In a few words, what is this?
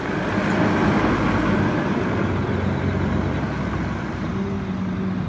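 cat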